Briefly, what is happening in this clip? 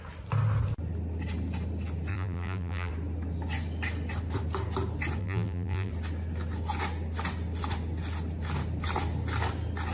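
Dry paintbrush bristles scrubbing caked dirt and rust off a metal mini air blower's housing in quick repeated strokes.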